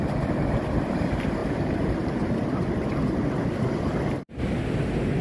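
Ocean surf washing on the beach with wind buffeting the microphone, a steady rush. The sound cuts out for an instant about four seconds in.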